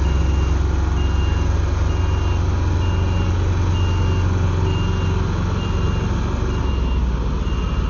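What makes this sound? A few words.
truck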